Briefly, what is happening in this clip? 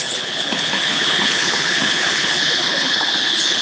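Steady drone of insects.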